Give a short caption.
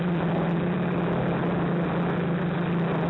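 Dead-cat-frame FPV quadcopter's electric motors and propellers running steadily in flight, a loud continuous buzzing hum picked up close by the onboard camera.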